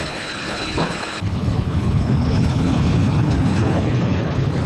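A Czech Railways class 814 diesel railcar running at a station platform: a steady low rumble that begins abruptly about one and a half seconds in. Before it come a few knocks of footsteps over a steady hum.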